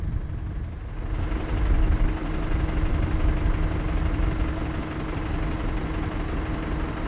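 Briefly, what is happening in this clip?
Low rumble of a motor vehicle's engine running.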